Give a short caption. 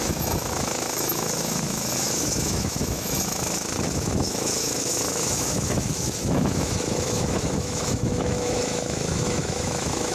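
Eurocopter EC135-family twin-turbine helicopter with a fenestron tail rotor, hovering low and turning in place: a steady rotor and turbine din with a high whine. Irregular low gusts of rotor downwash buffet the microphone.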